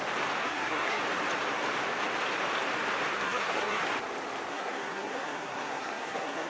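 Steady rain falling, an even hiss of drops on surfaces that dips slightly in level about three and a half seconds in.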